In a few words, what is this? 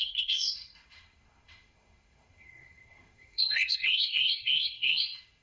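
thrush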